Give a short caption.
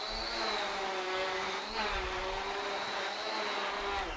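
Central vacuum running with its electric beater-bar power head pushed back and forth over a mat, switched on from the newly replaced handle switch: a steady rushing whine whose pitch wavers a little with each stroke. The vacuum is working again and picking up stones and debris.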